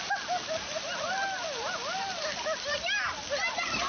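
Children's voices calling and squealing over steady splashing and running water in a splash pool, with a brief sharp slap near the start.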